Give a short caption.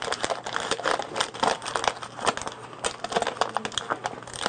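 Paper-and-plastic sterilization pouch crinkling as gloved hands pack a dental suction mirror handle into it: a dense, irregular run of crackles.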